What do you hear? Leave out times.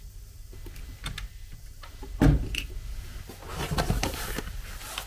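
Handling noise in a wooden cupboard: a series of sharp knocks and taps of objects against the wood, with paper and fabric rustling in between.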